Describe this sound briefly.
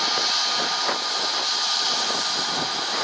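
Airbus A320neo's two CFM LEAP-1A turbofans running at taxi power as the airliner rolls by. The sound is a steady jet whine with high tones over a rushing noise.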